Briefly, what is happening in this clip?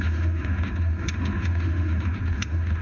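Wind and road rumble on a bicycle's seat-post-mounted GoPro Hero 2 in its housing: a loud, steady low rumble as the bike rolls over asphalt, with scattered small clicks from bumps.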